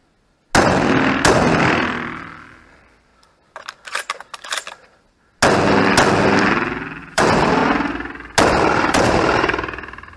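Beretta shotgun fired rapidly, about seven shots in a pair and then a quicker string, each with a long echoing decay. Between them comes a short run of light metallic clicks as shells are loaded into the magazine.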